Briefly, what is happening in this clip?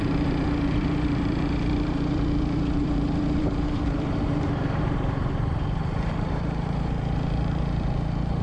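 A vehicle engine running steadily on the move, under a dense rush of road and wind noise.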